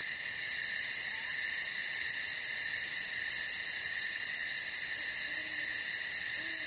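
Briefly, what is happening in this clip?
Evening chorus of crickets chirping steadily, a high, even, fast-pulsing trill that does not let up.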